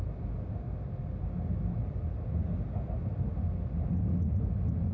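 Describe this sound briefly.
Tohoku Shinkansen train running, heard inside the passenger car: a steady low rumble, with a faint whine that comes and goes.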